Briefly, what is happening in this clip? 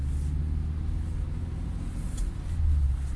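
Inside the cabin of a 2019 UAZ Patriot on the move, its ZMZ Pro four-cylinder petrol engine and the road noise make a steady low drone.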